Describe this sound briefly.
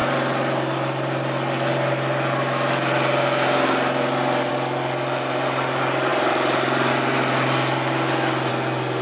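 International Harvester diesel farm tractor engine running hard and steady under load in a stock tractor pull.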